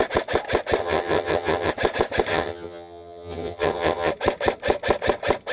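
Airsoft rifle firing on full auto, a fast even rattle of about ten shots a second. It fires in two long bursts with a pause of about a second near the middle.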